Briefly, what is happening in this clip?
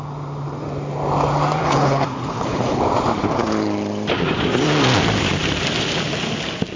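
Rally car engines, among them Mitsubishi Lancer Evolutions, revving hard as the cars accelerate past on gravel, the pitch climbing and dropping with each gear change. Several short passes follow one another with abrupt cuts between them.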